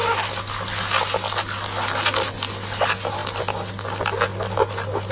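Someone chewing a burger: irregular crunchy, smacking clicks over a steady low hum.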